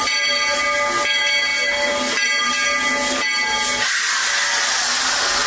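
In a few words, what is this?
steam locomotive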